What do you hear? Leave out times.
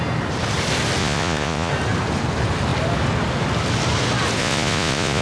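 Steady wind and water noise, with wind rumbling on the microphone.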